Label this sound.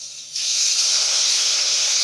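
sizzling pan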